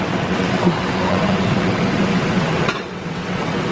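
Indistinct voices of people over a steady low hum, with a light click just under a second in and a sharper click about three seconds in.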